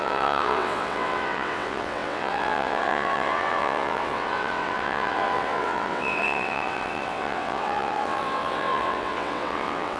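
Crowd of teammates and spectators shouting and cheering on swimmers during a backstroke race, many voices overlapping without a break, in an indoor pool hall.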